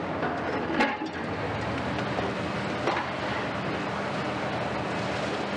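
Long-reach demolition excavators' diesel engines running steadily, with two sharp knocks of breaking concrete, one about half a second in and one about two and a half seconds in.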